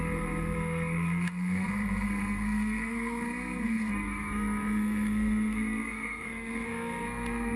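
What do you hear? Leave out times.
Citroën Saxo race car's engine at racing speed, heard from inside the stripped cabin. The revs hold high and steady through a long middle stretch.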